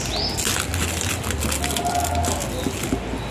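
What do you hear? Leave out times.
Clear plastic grafting tape crinkling and crackling as it is stretched and wound around a desert rose graft.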